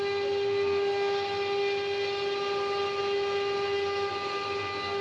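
Spindle of an MY6090 stone-engraving CNC router running with a loud, steady high-pitched whine while its cutter engraves a stone slab.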